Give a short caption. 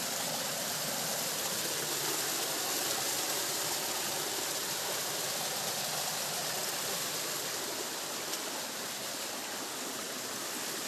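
Steady rush of stream water flowing strongly over rocks.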